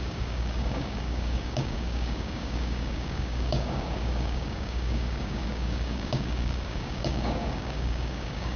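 Four faint computer-mouse clicks at uneven intervals, over quiet room tone with a faint low hum.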